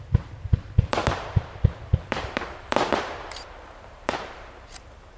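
Aerial fireworks firing a rapid string of shots, about three a second: dull low thumps mixed with sharper cracks that echo. The loudest cracks come about one and three seconds in, with one more near the end.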